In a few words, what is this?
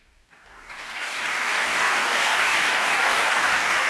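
audience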